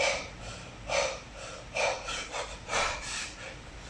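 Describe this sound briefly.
A kettlebell lifter breathing hard through continuous 32 kg snatches.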